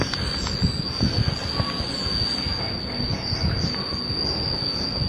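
Steady, unbroken high-pitched trill of an insect, with an uneven low rumble on the microphone beneath it.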